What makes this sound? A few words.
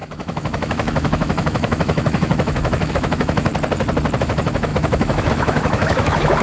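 helicopter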